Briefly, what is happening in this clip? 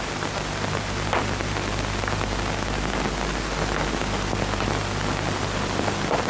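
Steady hiss and low electrical hum with scattered faint clicks: the background noise of an old film soundtrack.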